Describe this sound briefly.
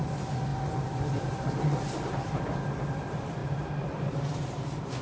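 Kawasaki C751B MRT train heard from inside the carriage while running between stations.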